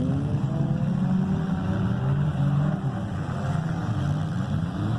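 Engines of several demolition derby cars running and revving, their pitch rising and falling as they accelerate and back off.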